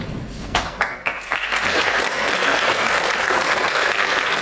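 Audience applauding: a few scattered claps about a second in, swelling into full, steady clapping.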